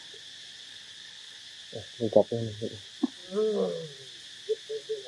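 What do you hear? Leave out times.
Insects droning steadily in the forest.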